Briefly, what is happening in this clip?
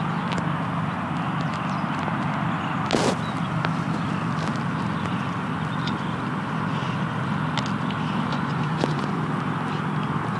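Alaskan malamute chewing a rabbit carcass: a few sharp cracks of crunching bone.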